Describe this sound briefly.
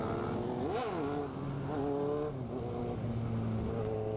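Kawasaki Z750 inline-four through a 4-into-1 exhaust, accelerating through the gears. Engine pitch climbs in short pulls that drop back at each upshift.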